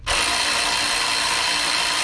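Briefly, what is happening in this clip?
Cordless electric ratchet running steadily as it spins out E10 Torx bolts from the exhaust manifold heat shield of a 1.4L turbo engine.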